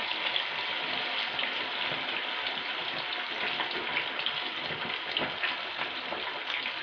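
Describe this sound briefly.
Marinated chicken kabab pieces deep-frying in hot oil in a pan.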